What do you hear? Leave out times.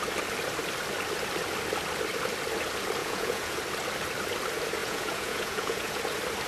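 Small mountain stream, shallow water flowing steadily over stones: an even, hissy rushing with little low rumble.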